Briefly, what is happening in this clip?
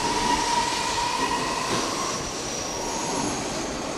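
Hanshin Railway electric train pulling away or running past.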